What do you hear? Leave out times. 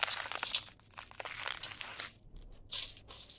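Dry sand-cement chunks crushed and crumbled between the fingers over a paper card in a bowl of cement powder: crisp, crunchy crumbling in three bouts.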